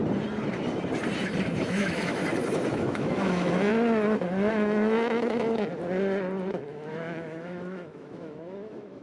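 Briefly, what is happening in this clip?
Citroën C3 Rally2's turbocharged 1.6-litre four-cylinder engine revving hard as the car drives flat out on a gravel stage, its pitch rising and falling with throttle and gear changes over the hiss of gravel under the tyres.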